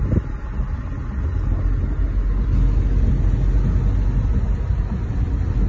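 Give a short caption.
Steady low rumble inside a car cabin as the car drives through floodwater on a rain-soaked street.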